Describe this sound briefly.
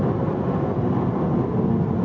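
Ferrari 458 Speciale's naturally aspirated V8 heard from inside the cabin, running hard with its pitch gliding and stepping as the revs change.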